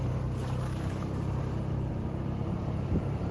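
Engine of an open off-road vehicle running steadily as it drives along a rough dirt trail, with a single sharp knock about two and a half seconds in.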